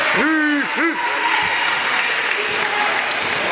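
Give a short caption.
A basketball dribbled on a gym's hardwood floor during a youth game, with voices calling out over the steady noise of the hall.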